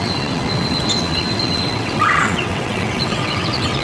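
A wild turkey gobbler gobbles once, a short rattling call about two seconds in, with songbirds singing high and thin around it.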